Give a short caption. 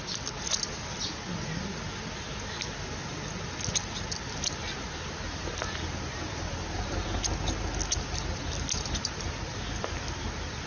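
Scissors snipping fresh red chilies over a wok: a run of short, sharp snips in irregular clusters, with small pieces dropping into the pan.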